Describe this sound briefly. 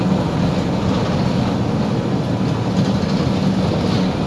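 City bus running along the road, heard from inside at the front: a steady engine hum with road noise.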